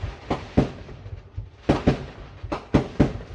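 Aerial fireworks bursting: a rapid, irregular series of about nine sharp bangs, heard from inside a car.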